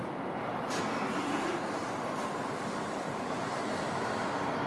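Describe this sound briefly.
Steady rumble of passing vehicles.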